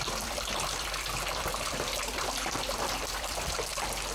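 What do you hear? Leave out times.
Monsoon rain on a small mountain stream: a steady rush of running water with many small drop splashes.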